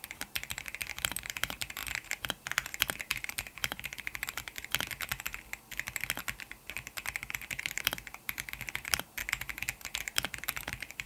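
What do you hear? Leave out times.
Typing on a Royal Kludge R75 mechanical keyboard fitted with lubed RK Brown tactile switches: fast, continuous keystrokes.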